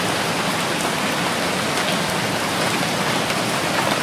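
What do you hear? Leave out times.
Steady rain falling, an even, unbroken patter of many drops at a constant level.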